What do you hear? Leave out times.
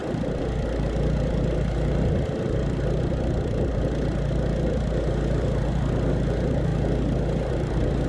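Petrol-engine water blaster (pressure washer) running steadily under load while the lance sprays. Its low hum dips briefly a few times.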